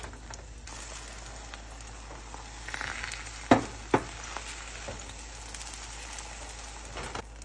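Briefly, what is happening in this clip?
Egg sizzling in a nonstick frying pan, louder in a few stretches, with occasional sharp clicks and taps of a spatula and wooden chopsticks against the pan as the omelette is turned and rolled.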